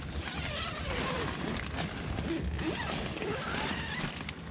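Nylon tent fabric and camping gear rustling as they are handled, with the rasp of a zip and a few small clicks.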